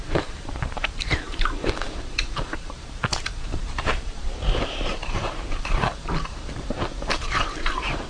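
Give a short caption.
Close-miked biting and chewing of a pink frozen food, with many sharp crunches one after another at an uneven pace.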